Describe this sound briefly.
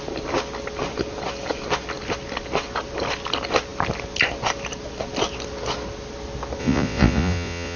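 Close-miked biting and chewing of firm, crisp grapes: many short crunches and wet pops as the grapes are bitten through and chewed.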